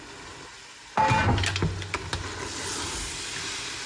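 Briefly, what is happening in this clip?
Chopped carrots, potatoes and peas land in hot masala in a pressure cooker.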